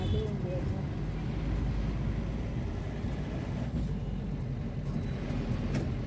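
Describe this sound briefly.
Engine and road noise of a moving vehicle, a steady low rumble.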